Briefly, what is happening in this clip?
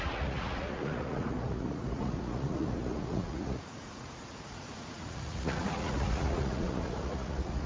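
Thunderstorm with steady heavy rain.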